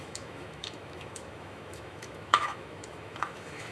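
Metal spoon stirring butter and chopped garlic in a ceramic bowl: faint scattered clicks and scrapes, with one louder click about two and a half seconds in.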